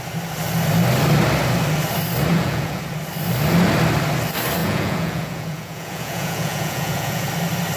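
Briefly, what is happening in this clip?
Carbureted 1989 Jeep Wrangler's 4.2-litre straight-six running, heard from just above the open two-barrel carburetor with the air cleaner off.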